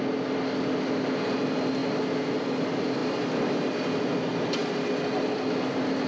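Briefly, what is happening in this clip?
John Deere 8820 combine running steadily while harvesting soybeans, heard from inside the cab: an even, unbroken drone of the diesel engine and the threshing machinery.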